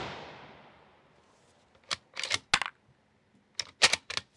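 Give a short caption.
A single shot from a Sabatti Tactical EVO bolt-action rifle in 6.5 Creedmoor.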